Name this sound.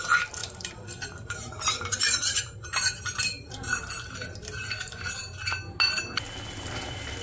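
stirring pot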